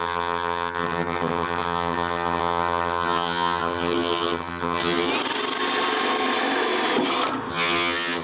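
Electric drill running steadily as it bores through metal, briefly easing off twice near the end.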